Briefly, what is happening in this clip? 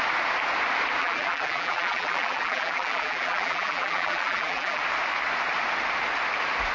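Large audience applauding steadily, a dense even clapping that holds at the same level throughout.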